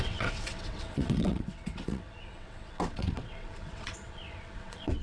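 Tools and hardware being handled on a vinyl trailer floor: a few separate knocks and clicks, with a brief clatter about one and a half seconds in and the loudest knock near the end.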